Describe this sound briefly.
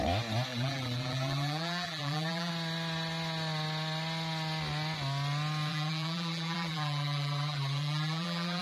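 A small two-stroke chainsaw cuts into the trunk of a large sengon (albizia) tree near its base.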